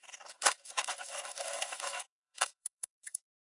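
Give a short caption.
Quill pen nib scratching on paper.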